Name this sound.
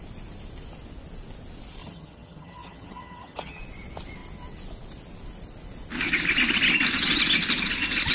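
bird lure recording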